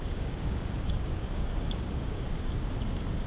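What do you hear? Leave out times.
Small stream of water trickling and splashing over stones into a rock-lined pool, a steady even sound. A thin high whine rises and fades through it, with faint light ticks.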